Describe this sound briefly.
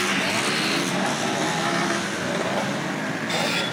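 A procession of Vespa scooters riding past with their engines running.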